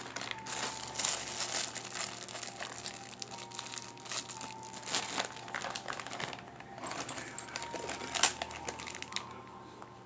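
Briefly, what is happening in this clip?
Clear plastic zip-lock bags crinkling and rustling in irregular bursts as hands pick them up, squeeze and turn them over.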